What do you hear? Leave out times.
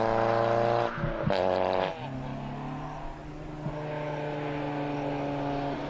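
Peugeot 206 with an aftermarket Magnaflow exhaust driving past under acceleration.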